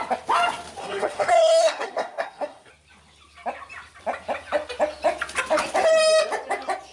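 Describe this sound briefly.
Chickens clucking.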